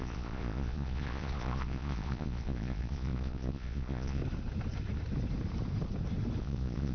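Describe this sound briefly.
Steady wind noise buffeting the microphone of a bike-mounted camera while riding a mountain bike along a dirt trail.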